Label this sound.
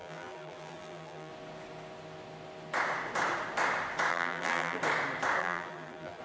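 applause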